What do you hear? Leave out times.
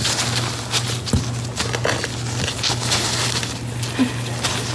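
Pink slime being squeezed and crushed in gloved hands, giving a dense, irregular run of crunchy crackles and clicks with a few louder snaps.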